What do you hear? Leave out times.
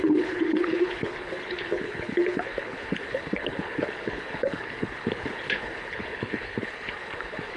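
River water heard through an underwater camera: muffled gurgling, with scattered clicks and knocks throughout.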